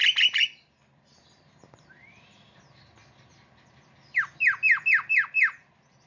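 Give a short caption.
Female Javan myna (jalak kebo) calling vigorously.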